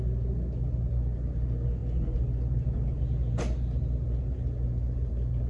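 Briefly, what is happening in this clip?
Ceiling fan running at a steady speed, giving a steady low hum.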